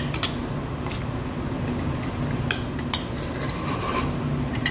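Metal chopsticks clinking against a ceramic bowl and a stainless-steel pot as noodles are lifted across: a handful of sharp, scattered clicks over a steady low hum.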